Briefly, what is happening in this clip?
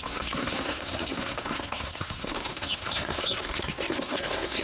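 A crowd of ducklings peeping in short rising calls while their bills and feet scrabble and peck at feed on the floor of a tub, a dense, unbroken stream of small taps and clicks.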